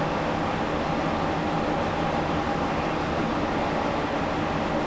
Sound effects > Other mechanisms, engines, machines
250812 105554 PH Large ventilation system
Large ventilation system. (loopable) I recorded this large ventilation system from the fitting room of Unitop department store, located near Calapan city (Oriental Mindoro, Philippines). Recorded in August 2025 with a Zoom H6essential (built-in XY microphones).